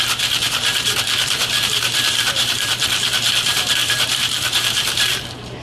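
Metal cocktail shaker being shaken hard, its contents knocking against the tin in a fast, even rattle that stops suddenly near the end.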